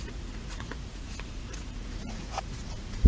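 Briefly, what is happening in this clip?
Trading cards handled and flipped through, with faint papery rustles and small ticks of card against card.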